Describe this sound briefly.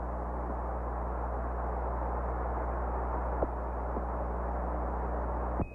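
Radio static on the Apollo 8 air-to-ground loop: a steady hiss over a low hum, slowly growing louder.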